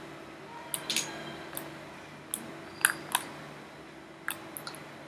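Irregular computer mouse clicks, about ten of them, as a 3D object is selected and dragged, over a faint steady hum.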